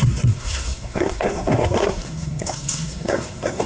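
Hands crushing and crumbling dry, chalky clay lumps into loose soil: irregular crunches and crackles as the chunks break and crumbs fall. A low steady hum comes in about halfway through.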